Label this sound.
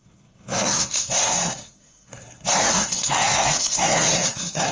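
dog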